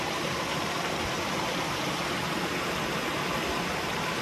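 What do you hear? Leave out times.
Steady rush of flowing river water over rocks, an even hiss at a constant level.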